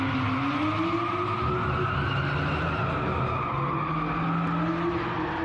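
Car engine revving hard while drifting, with tyres squealing on concrete. The engine note holds high and wavers up and down as the throttle is worked, and the sound starts abruptly a moment in.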